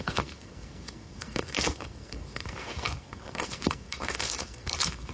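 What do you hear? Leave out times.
Glossy slime being squeezed and stretched by hand, making irregular sticky clicks, pops and crackles.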